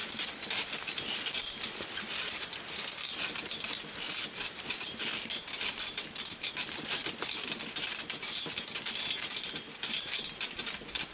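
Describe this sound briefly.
Pony-drawn carriage rattling over a rough woodland track: a dense, continuous clatter of clicks and knocks from the wheels, frame and harness.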